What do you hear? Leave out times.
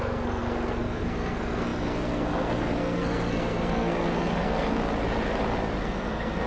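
Aérospatiale SA 315B Lama helicopter hovering with a sling load, its rotor beating fast and evenly over a steady high whine from its single turboshaft engine.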